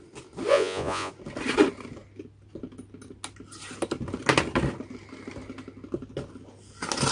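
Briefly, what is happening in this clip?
Sealed cardboard model-kit box being opened by hand: the factory seal tearing and the card flaps scraping, in a string of irregular rips and scratches.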